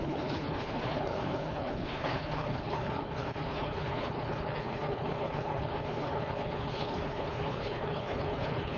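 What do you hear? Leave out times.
A vehicle in motion heard from inside.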